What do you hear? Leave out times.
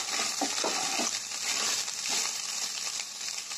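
Spatula stirring and tossing egg fried rice in a nonstick pan to mix in the salt, with irregular scrapes against the pan over a steady frying sizzle.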